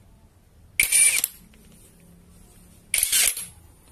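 Dagmara D3301 brushless cordless impact wrench run in two short bursts of about half a second each, about a second in and about three seconds in.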